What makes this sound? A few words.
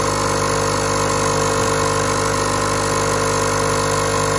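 coffee machine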